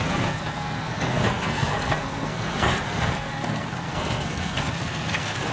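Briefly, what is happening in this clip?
Liebherr R974B hydraulic excavator at work: its diesel engine running steadily under load while the bucket digs through broken rock, with scattered knocks and clatter of stone.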